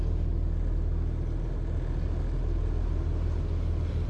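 A small sightseeing boat's engine running at a steady cruising drone, with the rush and splash of the hull through choppy water.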